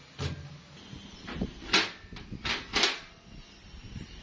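Metal clunks and knocks as a heavy cast-metal Tokico 2-inch flow meter and its fittings are handled and lifted off a steel work stand: several sharp knocks, the loudest about two and three seconds in.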